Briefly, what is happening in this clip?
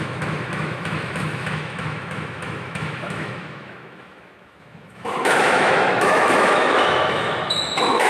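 Squash rally.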